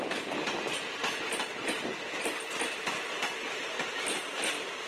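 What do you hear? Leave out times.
Indian Railways express passenger coaches rolling past, their wheels clicking rhythmically over the rail joints.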